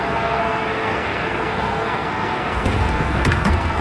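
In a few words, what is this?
car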